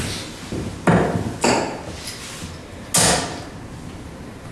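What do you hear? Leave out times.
Three darts thudding into a Winmau Blade 6 sisal bristle dartboard.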